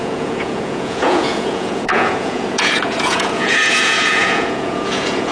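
Hard objects knocked and handled: a sharp click a little over one and a half seconds in, another shortly after, and several bouts of rattling and rubbing, all over a steady machine hum.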